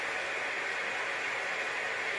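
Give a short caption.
Steady hiss of an open radio receiver on a frequency with no signal, played through the speaker while the other station has not yet come back.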